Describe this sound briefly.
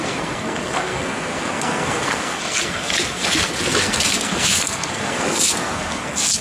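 Shallow seawater sloshing around a long-handled stainless steel sand scoop as it digs, is lifted full of shingle and shells and is shaken to sift.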